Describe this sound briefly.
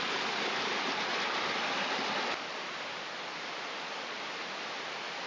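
Steady rushing of a forest stream, swelling slightly.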